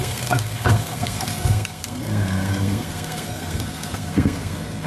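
Chopped onion and garlic sizzling steadily in a frying pan as they are sautéed, with a spatula knocking against the pan a few times while stirring.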